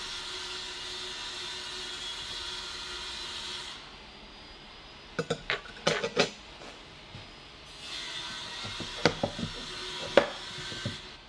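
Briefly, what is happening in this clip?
Serving utensils tapping, clinking and scraping on a ceramic plate as food is served onto it, in scattered sharp clicks and taps. Between the taps there are stretches of steady hiss.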